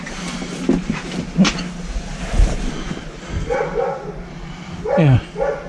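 A dog giving two short calls about three and a half seconds in, with a few light knocks before them.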